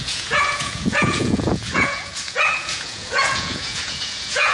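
A dog barking repeatedly, short barks coming about once or twice a second.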